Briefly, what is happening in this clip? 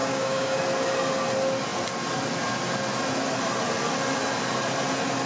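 Mori Seiki SL8-C CNC turning center running with a steady mechanical hum, its turret slide traversing back and forth. Whining drive tones start and stop several times and shift in pitch as the slide moves.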